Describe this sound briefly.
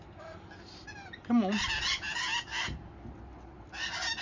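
Rainbow lorikeets screeching in two harsh, rapid bouts.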